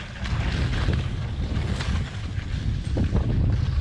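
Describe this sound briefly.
Wind rumbling on the microphone of a fast-moving skier, with skis hissing through soft snow in surges that swell and fade with the turns.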